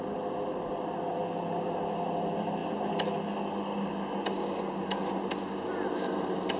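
Small wind turbines whirring with a steady hum, with a few sharp ticks scattered through it.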